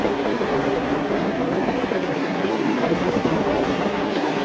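Shallow, fast river rushing over rocks through whitewater riffles: a steady noise of running water.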